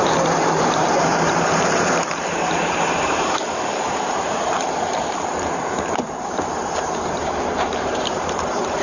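Steady rushing street noise picked up on a police body-worn camera, with a low hum that stops about two seconds in and a few scattered clicks and rustles.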